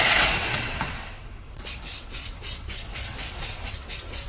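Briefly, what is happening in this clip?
Two short loud bursts.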